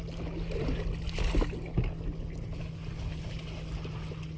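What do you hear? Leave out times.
A hooked striped bass splashing at the surface as it is reeled up to the boat.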